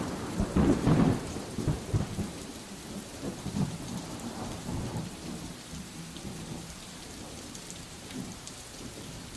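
Thunderstorm: a loud crack of thunder breaks about a third of half a second in and rumbles on, fading over the next several seconds, over steady falling rain.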